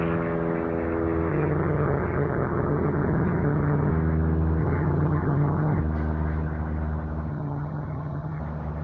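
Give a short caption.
Engine drone of a light high-wing propeller plane flying overhead.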